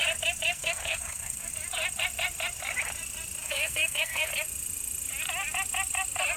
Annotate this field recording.
Ecological pool, Frog chirping, Insect sounds, walking In Bed and Breakfasts